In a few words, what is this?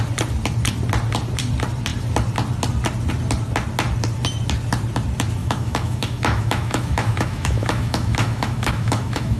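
clicking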